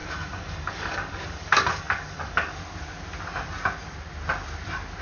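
Wooden spatula stirring fried noodles in a frying pan on a gas stove, with scattered clacks and scrapes against the pan, the loudest about two seconds in. A steady low hum runs underneath.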